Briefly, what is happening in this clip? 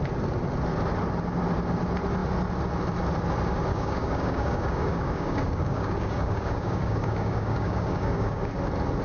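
Routemaster double-decker bus's diesel engine running steadily with a low hum as the bus drives along, heard from inside the bus together with its road noise.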